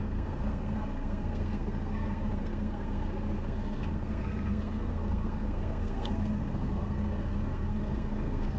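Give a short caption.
Mercedes-Benz Citaro Facelift city bus standing with its engine idling, a steady, even low hum.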